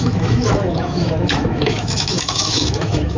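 Close-up chewing and wet mouth clicks of people eating Burmese tea leaf salad, with many small sharp clicks scattered throughout.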